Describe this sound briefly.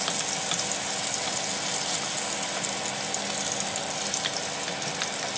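Salmon pieces shallow-frying in hot mustard oil, a steady sizzle.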